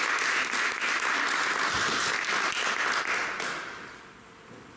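Audience applauding: dense clapping that dies away about four seconds in.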